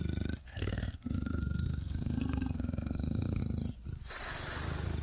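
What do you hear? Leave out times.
Tiger roaring: a string of drawn-out roars with short breaks between them.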